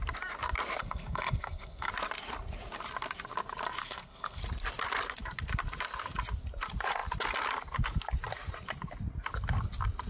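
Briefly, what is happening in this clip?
A dog licking and nosing at a plastic hamburger-shaped treat-puzzle toy to get the treats out, with wet tongue smacks and irregular clicks and knocks as the toy's layers shift and rattle on concrete.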